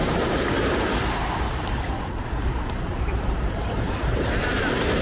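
Small waves breaking and washing up onto a sandy shore, swelling about half a second in and again near the end, with wind rumbling on the microphone.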